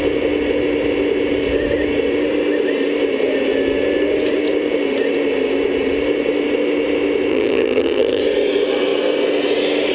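1/14-scale Lesu Aoue hydraulic RC excavator running: a steady hum and whir from its hydraulic pump and motors as it digs and swings, with rising whines near the end as it slews around.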